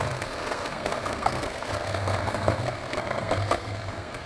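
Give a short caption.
00 gauge model train running on the layout.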